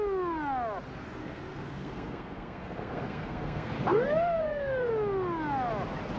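Siren sounding in short whoops, each rising quickly and falling away over a second or two, about every four to five seconds, over a steady background hiss.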